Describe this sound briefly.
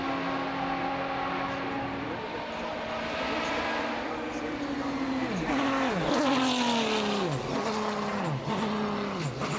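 Aston Martin DBR9 GT1 race cars' 6.0-litre V12 engines running hard at racing speed.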